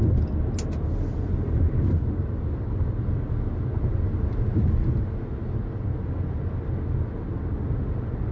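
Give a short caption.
2022 Jeep Compass Latitude being driven, a steady low rumble of road and drivetrain noise, with a few brief louder bumps along the way.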